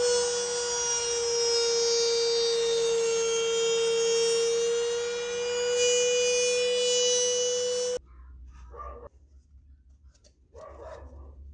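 Trim router running at full speed in a router table with a steady high whine, its pitch sagging slightly as it cuts a slot in a plywood plate. It shuts off suddenly about seven and a half seconds in, and a few faint short barks follow.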